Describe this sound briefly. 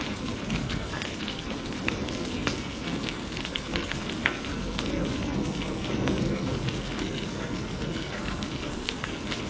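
Heavy rain falling steadily, with a dense patter of individual drops striking. Low thunder rumbles swell up several times.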